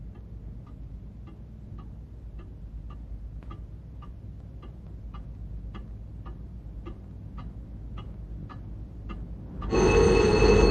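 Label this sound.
telephone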